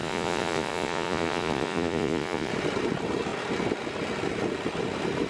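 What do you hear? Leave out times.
Off-road buggy running at speed over a dirt track: a steady engine drone under wind and road noise.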